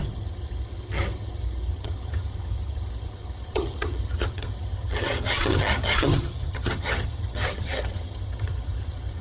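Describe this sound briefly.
Metal parts and hand tools being handled while a spring-loaded wheel bracket is fitted: scattered light clicks, taps and scraping.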